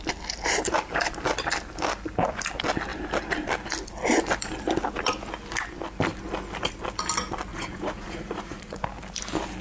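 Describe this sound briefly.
Close-miked eating: slurping leafy greens and broth from a bowl with chopsticks and chewing, heard as many irregular sharp clicks and short wet smacks.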